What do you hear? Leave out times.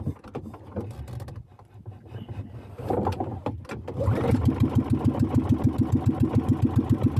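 Irregular knocks and clatter.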